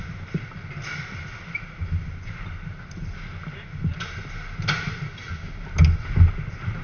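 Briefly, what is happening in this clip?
Garlando foosball table in play: irregular sharp clicks and knocks of the ball struck by the figures and of the rods being worked.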